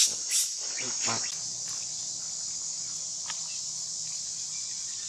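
Steady high-pitched chorus of insects, with a few short rustles of dry leaves in the first second and a half as a young macaque runs across the leaf litter.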